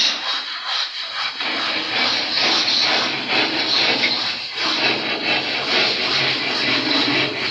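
Continuous rough rubbing, scraping noise.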